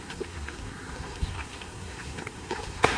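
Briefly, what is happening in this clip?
Hands sloshing and splashing in shallow muddy water while groping through the mud, with scattered sharp clicks.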